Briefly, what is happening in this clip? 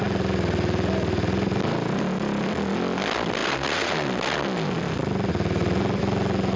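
Kawasaki KFX450R 450cc single-cylinder engine running through an FMF titanium muffler, with its intake restricted through a 20 mm hole.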